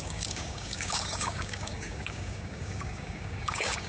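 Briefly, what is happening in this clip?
Shallow water splashing and sloshing in short irregular bursts as a person wades through a flooded grassy field and grabs at a fish by hand.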